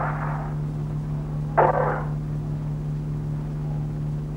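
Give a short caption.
A steady electrical hum runs throughout, with short loud bursts of unidentified sound over it.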